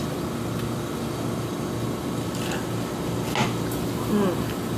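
A metal fork clinks sharply once against a ceramic salad bowl while spearing lettuce, a little past halfway, with a softer rustle of the salad just after. Under it runs a steady low room hum.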